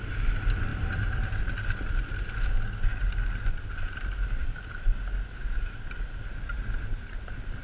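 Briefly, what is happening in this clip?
Skis sliding on groomed snow, a steady hiss, with wind rumbling on the microphone of a body-mounted action camera.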